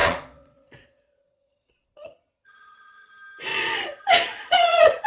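A short loud burst at the very start, then a telephone ringing with steady tones. From a little past halfway, a woman's distressed, voice-like sounds come in over it.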